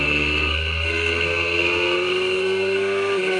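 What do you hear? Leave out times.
Single-cylinder four-stroke engine of a YCF 125cc pit bike, heard onboard at racing pace. Its pitch climbs as it accelerates and falls away into the corners several times.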